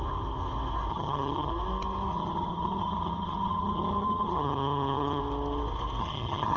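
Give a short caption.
Race car engine heard from inside the car over a heavy low rumble.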